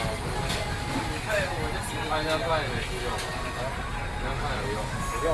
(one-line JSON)
{"title": "Beitou District, Taipei City - Ice drink shop", "date": "2014-04-17 21:13:00", "description": "Ice drink shop\nPlease turn up the volume a little. Binaural recordings, Sony PCM D100+ Soundman OKM II", "latitude": "25.13", "longitude": "121.50", "altitude": "11", "timezone": "Asia/Taipei"}